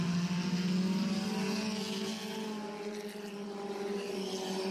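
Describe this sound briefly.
A pack of compact-class race cars running laps on a short oval, their engines' pitch rising and falling in long swells as they accelerate down the straights and ease off for the turns.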